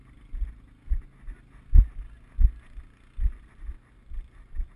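Walking footsteps on a dirt forest track, heard as regular low thuds through a body-worn action camera, about one and a half steps a second, the heaviest about two seconds in.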